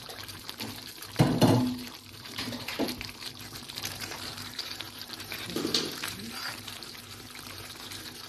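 Chicken afritada in tomato sauce simmering in a frying pan, a steady bubbling of the sauce. Brief louder sounds about one and a half seconds in, and a sharp knock near the end.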